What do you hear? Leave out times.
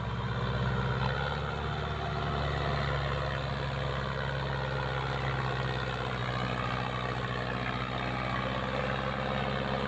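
Mahindra Arjun Novo 605 DI tractor's diesel engine working under load, its speed rising and falling again and again.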